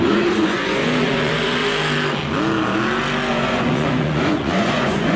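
Son-Uva Digger monster truck's engine revving up and down over and over, the pitch climbing and dropping in repeated swells as the truck spins and manoeuvres on the dirt.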